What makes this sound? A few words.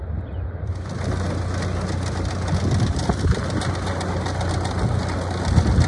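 engine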